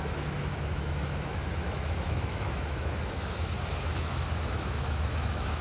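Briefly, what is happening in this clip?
Steady wind rumbling on the microphone over a constant hiss of water from a swollen river.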